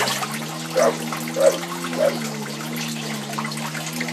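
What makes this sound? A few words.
water splashing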